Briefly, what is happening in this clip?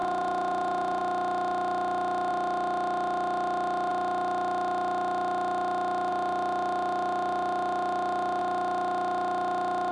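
A single steady tone with overtones, holding one pitch without any change.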